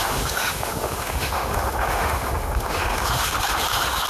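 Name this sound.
dog splashing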